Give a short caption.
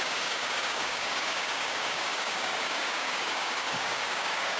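Heavy thunderstorm rain falling as a steady hiss.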